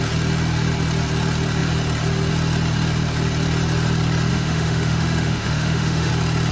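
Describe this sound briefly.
Side-by-side UTV engine idling steadily, a constant low drone without revving.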